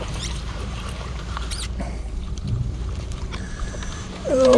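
Spinning reel being cranked as a small channel catfish is reeled in, splashing at the surface, with faint clicks and squeaks through a steady low rumble. A short vocal exclamation comes near the end.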